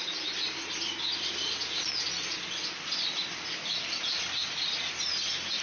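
A flock of caged finches chirping and twittering together, many short high calls overlapping, with wings fluttering in the cages.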